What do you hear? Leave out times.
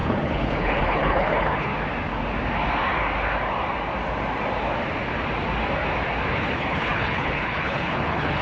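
Airbus A320-211's twin CFM56 turbofan engines running steadily at taxi thrust as the airliner taxis.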